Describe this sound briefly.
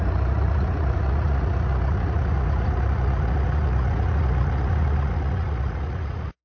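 Diesel engine of a Hino FM 285 TH tractor unit running steadily with a deep, low note as the fuel-tanker rig pulls slowly past.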